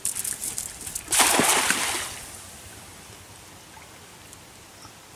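A cast net thrown from a boat lands on the river with one loud splash about a second in, its weighted rim striking the water in a spread lasting about a second. Before it come a few short ticks and drips from the swung wet net.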